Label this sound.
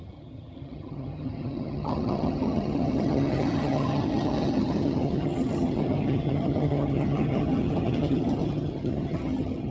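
freight train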